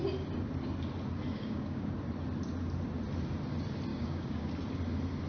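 Tap water running steadily into a stainless steel kitchen sink as raw chicken pieces are rinsed under the stream, over a low steady rumble.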